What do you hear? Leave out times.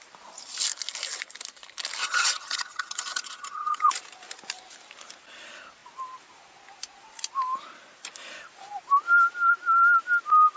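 A person whistling a slow, meandering tune: clear single notes with slides between them, some held, with short pauses.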